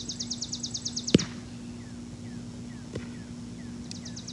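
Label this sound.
bird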